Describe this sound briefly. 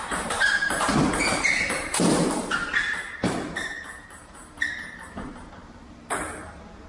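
Table tennis ball struck back and forth in rallies: quick runs of sharp clicks as it hits the paddles and the table, echoing in the hall.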